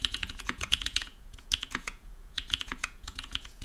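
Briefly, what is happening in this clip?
Continuous fast typing on a Duck Viper V2 mechanical keyboard fitted with Kailh Cream linear switches on Gon 55 g springs, a polycarbonate plate and GMK Carbon keycaps: a dense run of keystroke clacks, broken by a few brief pauses.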